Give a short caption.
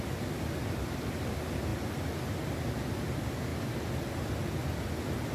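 Steady, even rushing of river water flowing.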